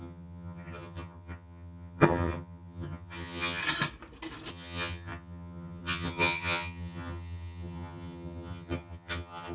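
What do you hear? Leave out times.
Kitchenware being handled on a counter: a glass pot lid, ceramic bowls and metal cutlery make scattered knocks and clinks.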